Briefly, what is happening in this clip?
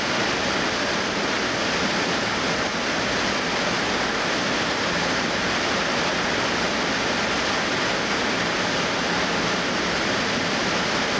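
Waterfall pouring down a rock gorge into a pool: a loud, steady rush of water.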